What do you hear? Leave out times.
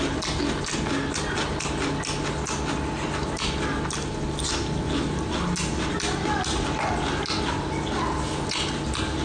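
A person chewing food eaten by hand, with wet mouth clicks and smacks at irregular intervals, over a faint steady hum.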